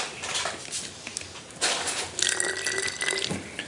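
Cachaça being poured from a can into a plastic bottle packed with malagueta peppers: a faint trickle of liquid, with a short louder patch about halfway through.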